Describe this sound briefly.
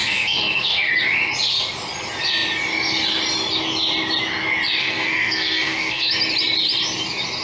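Songbirds singing.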